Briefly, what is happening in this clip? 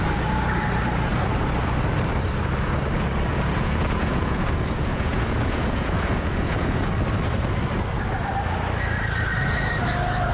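Racing car engines running on a circuit, their pitch gliding up and down as cars pass, over a loud, steady low rumble.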